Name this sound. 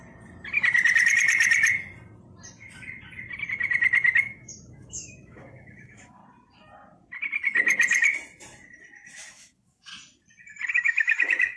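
bulbul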